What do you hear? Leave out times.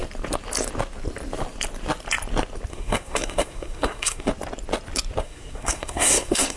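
Close-miked crunching and chewing of whole shell-on shrimp.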